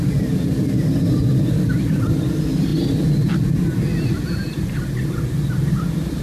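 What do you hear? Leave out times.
Outdoor ambience: a steady low rumble, with faint, short bird chirps scattered throughout.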